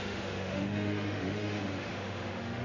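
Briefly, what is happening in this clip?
Mitsubishi Lancer Evolution's turbocharged four-cylinder engine, revved up and down over and over as the car slides on a wet skid pan.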